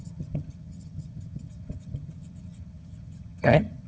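Dry-erase marker writing a word on a whiteboard: a quick run of faint, short strokes.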